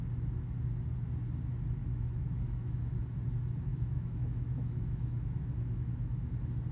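A 2006 Nissan Titan's 5.6 L V8 engine idling steadily, a low even hum that does not change.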